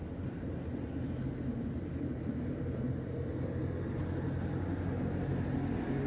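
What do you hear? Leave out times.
Diesel-electric multiple unit (DEMU) train departing and rolling past at close range as it gathers speed: a steady low running rumble that grows slightly louder.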